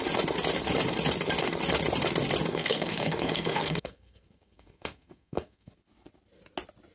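Sewing machine running fast, stitching free-motion embroidery, stopping abruptly about halfway through. Then four sharp snips of small scissors trimming the embroidery threads.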